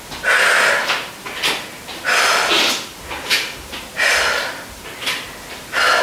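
A woman breathing hard through the exertion of reverse lunges: four loud, hissy breaths about every two seconds, with shorter, fainter breaths in between.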